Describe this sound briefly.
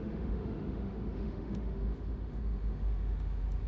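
Steady low rumble of a car's engine and tyres heard from inside the cabin while driving.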